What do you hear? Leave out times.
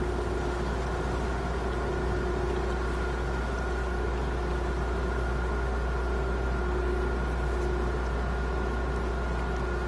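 Large car ferry's engines running steadily as it berths.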